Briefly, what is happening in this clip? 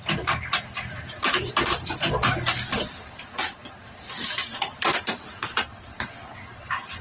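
Industrial leather sewing machine stitching through thick leather straps in short runs: a rapid clatter of needle strokes.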